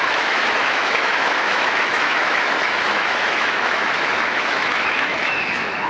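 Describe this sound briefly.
Audience applauding, with one person clapping close by.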